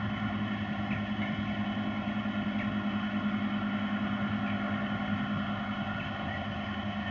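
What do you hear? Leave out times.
Distant John Deere tractors ploughing, their diesel engines giving a steady pitched drone under load.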